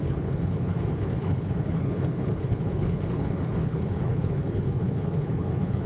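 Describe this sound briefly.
Cabin noise of an Embraer 195 airliner on its takeoff roll and lift-off: the GE CF34-10E turbofan engines at takeoff power make a loud, steady rumble mixed with runway and airflow noise, with a faint steady hum above it.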